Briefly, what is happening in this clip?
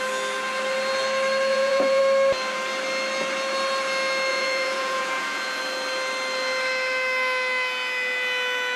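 Table-mounted wood router running at a steady high whine, the pitch sagging a few times as wood is fed into the bit, with the hiss of the bit cutting wood.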